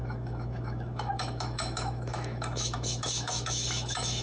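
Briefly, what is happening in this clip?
Metal spoon stirring in a glass measuring cup, tapping and clinking lightly against the glass as vitamin C is dissolved in water.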